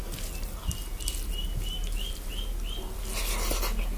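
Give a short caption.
Fingers squishing and mixing soft cooked rice with dal on a plastic plate, a few light clicks from the plate, over a steady low hum.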